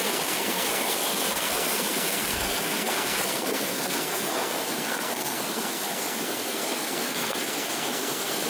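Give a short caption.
A small, shallow stream running low, with a steady rush and trickle of water over the riffles.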